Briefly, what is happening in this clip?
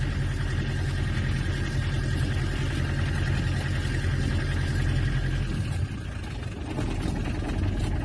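Peugeot 404 pickup's XD3 four-cylinder diesel engine running steadily under way, heard from inside the cab together with road noise.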